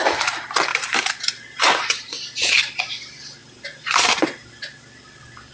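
Stiff art cards being handled: a soft rustle, then a handful of faint, sharp clicks and taps as a card is slid out of the deck and turned over. The loudest clicks come about one and a half seconds in and about four seconds in.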